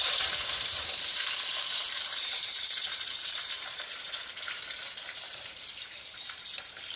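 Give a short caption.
Hot cocido broth pouring in a steady splashing stream through a stainless-steel conical strainer into a metal pot, gradually weakening as the flow thins.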